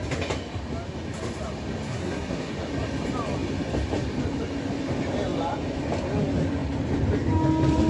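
Moving Indian Railways passenger coach heard from its open doorway: steady wheel-and-rail running noise with clicks as the wheels cross rail joints. A short horn tone sounds near the end.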